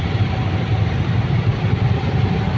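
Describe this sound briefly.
Crawling motorcycle and car traffic: a steady low rumble of many scooter and car engines close around, with no single event standing out.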